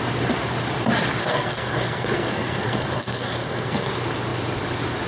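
Cardboard shoeboxes being picked up and handled, with two light knocks near the start and about a second later, over faint rustling and a steady low hum.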